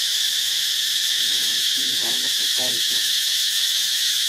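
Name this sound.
insects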